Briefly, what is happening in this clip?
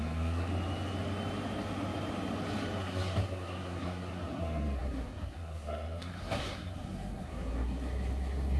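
LNG Peterbilt 320 automated side-loader garbage truck at work: the engine revs up and down again and again as the hydraulic arm lifts and dumps recycling bins, with clunks from the bins and arm.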